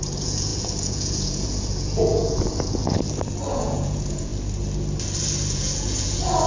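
Hot oil sizzling in a miniature kadai as small mango pieces are added and stirred, with a few sharp clicks of the spoon against the pan about two and a half seconds in.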